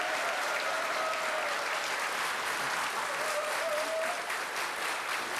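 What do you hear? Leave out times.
Studio audience applauding steadily as a guest comes on stage.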